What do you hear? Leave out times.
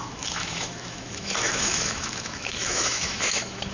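Biting and chewing crisp, batter-fried eggplant.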